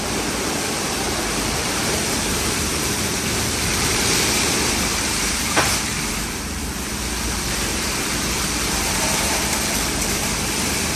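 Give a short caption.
WashTec SoftCare2Pro rollover car wash at work on a car: a steady rush of spraying water and washing machinery.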